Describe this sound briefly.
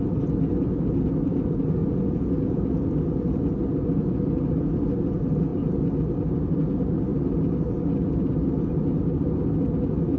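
Steady low drone of an Airbus A320 in flight, engine and airflow noise heard from inside the passenger cabin.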